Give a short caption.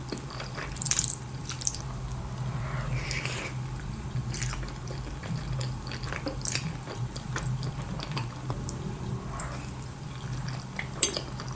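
Close-miked eating of spaghetti and meatballs: wet mouth sounds of noodles being slurped and chewed, with scattered clicks of a fork against the plate, over a steady low hum.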